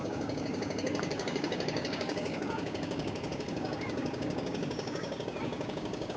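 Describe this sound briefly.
A boat's diesel engine running steadily with a fast, even knock, heard from on board.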